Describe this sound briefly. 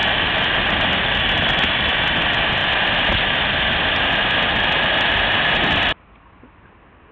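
LaTrax RC car's electric motor and drivetrain whining as the car accelerates.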